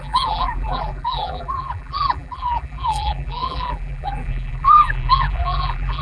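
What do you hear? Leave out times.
Great Danes whining and yipping: runs of many short, arching high-pitched calls in quick succession, with a few louder yelps standing out.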